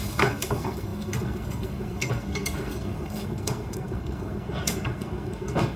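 A spatula scraping and knocking against a frying pan as sliced onions and tomatoes are stirred, with scattered knocks over a steady low hum.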